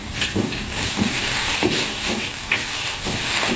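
Oil sizzling in a frying pan as rice-porridge patties fry, with a short scrape of chopsticks stirring batter in a steel bowl about every half second.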